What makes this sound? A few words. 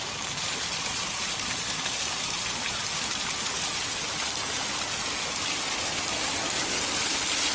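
fountain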